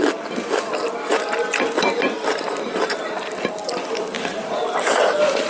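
Fingers mixing cooked rice on a plate: soft squishing with irregular small clicks and scrapes of fingertips against the plate, busiest about one and a half seconds in.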